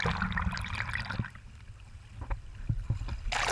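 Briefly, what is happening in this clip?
River water gurgling and splashing around a GoPro camera dipped into a shallow, fast-flowing stream.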